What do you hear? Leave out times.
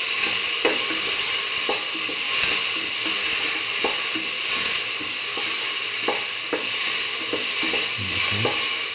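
Diced chayote sizzling steadily as it fries in a steel pan, with scattered light ticks from the stirring spoon against the pan.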